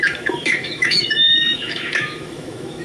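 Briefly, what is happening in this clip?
Small birds calling and singing: a run of short, clear whistled notes and chirps.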